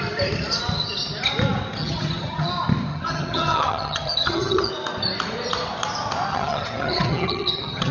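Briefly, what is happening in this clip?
Basketball bouncing on a hardwood gym floor during play, with players' and spectators' voices echoing in a large hall.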